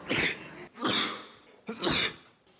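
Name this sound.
sneeze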